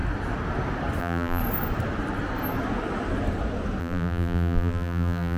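Busy city street ambience: a steady low rumble of road traffic going by.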